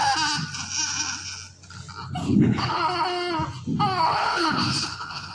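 Newborn baby with abdominal distension crying in long, wavering wails: one cry, a broken stretch with a catch of breath, then another cry that fades near the end. The crying comes from his discomfort.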